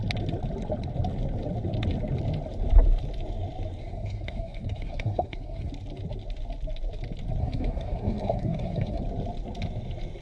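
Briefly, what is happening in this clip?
A scuba diver's regulator breathing underwater.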